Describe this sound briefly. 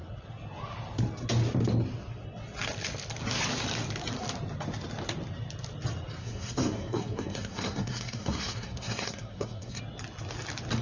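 Packaging being handled: cardboard and plastic rustling and crackling.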